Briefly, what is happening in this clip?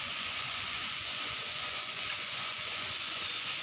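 A couple of light clicks.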